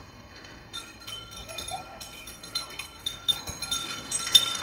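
Metallic ringing and clinking, starting about half a second in: several steady ringing tones held together, with light irregular knocks over them.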